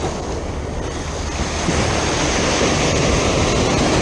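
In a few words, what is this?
ocean surf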